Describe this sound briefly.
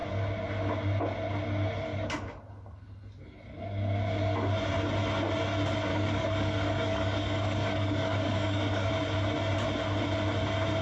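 Siemens Siwamat Perfecta SL washing machine's motor turning the drum during a delicates wash.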